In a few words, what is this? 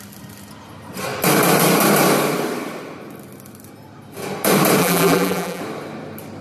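hammer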